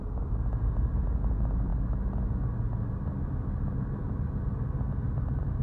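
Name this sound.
freight train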